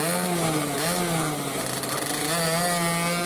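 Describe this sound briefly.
Two-stroke 116cc underbone race motorcycles revving on the starting grid.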